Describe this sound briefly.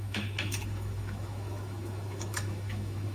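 Scattered light clicks and taps as a pet prairie dog moves about and tugs at things at a plastic pet carrier's wire door.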